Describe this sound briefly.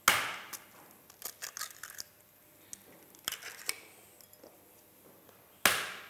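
Hen's eggs being cracked one after another into a glass bowl.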